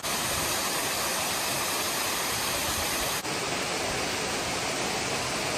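Steady rushing roar of a large waterfall pouring over a rock ledge, as an even hiss with no breaks; its tone shifts slightly about a second in and again about three and a half seconds in.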